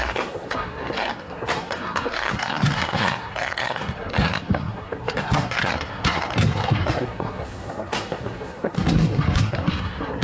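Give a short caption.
Consumer firework batteries (cakes) firing: a dense string of bangs and crackling bursts.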